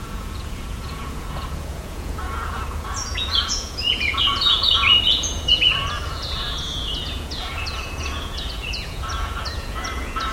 Strassen/Havel, Wesenberg, Deutschland - walking /w birds
walking around the lock at river Havel and nearby areas, listening to birds
(Sony PCM D50, Primo EM172)